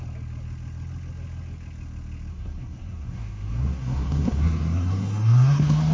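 Nissan Patrol GR 4x4's engine running steadily at low revs, then revving up in rising surges from about three seconds in as the truck climbs a rock step, with a couple of sharp knocks.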